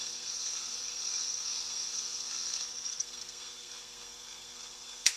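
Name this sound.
electric motor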